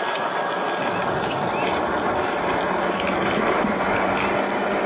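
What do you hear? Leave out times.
1/10-scale RC crawler on an MST CFX chassis, driven by a 540-size brushed electric motor, running across dirt and gravel and growing gradually louder as it comes closer.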